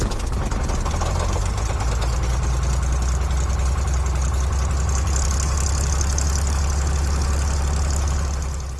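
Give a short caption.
A small plane's Continental GO-300 geared flat-six engine being started cold.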